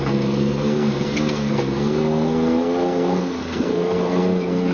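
Toyota Land Cruiser Prado 150 rally car's diesel engine pulling under load on a muddy off-road track, heard on board. The revs dip briefly about three and a half seconds in, then rise again.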